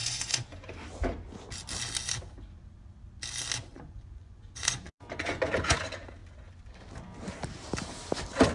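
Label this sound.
stick welder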